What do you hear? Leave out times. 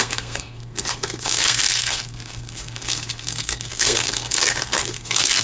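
Foil wrappers of 2019 Donruss Optic football hobby packs crinkling and tearing as packs are ripped open by hand, in irregular bursts, over a steady low hum.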